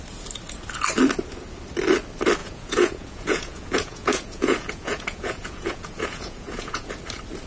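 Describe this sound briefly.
Soft, crisp crunching clicks right at a microphone, made as an ASMR trigger.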